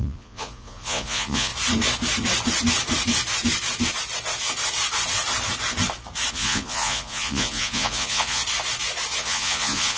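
A cloth rubbing wax over a painted wooden pumpkin, in quick back-and-forth scrubbing strokes, several a second. The strokes start about half a second in and keep going, with a brief let-up around the middle.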